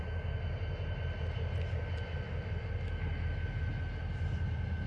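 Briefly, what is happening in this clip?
BNSF diesel locomotives moving slowly past, their engines running with a steady low rumble and a steady whine.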